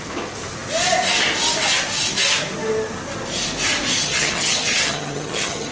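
Chalk scraping on a blackboard in short bursts of quick strokes, hatching coil windings onto a drawing.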